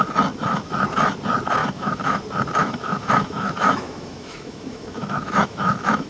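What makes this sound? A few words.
grinding stone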